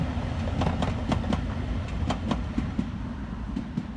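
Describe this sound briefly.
Passenger coaches hauled by a Class 37 diesel locomotive rolling past and away. The wheels click over the rail joints, and the low rumble of the train fades steadily as it leaves.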